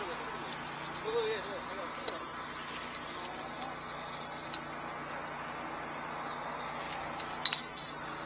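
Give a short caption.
A high-pressure drain jetter's engine runs steadily in the background.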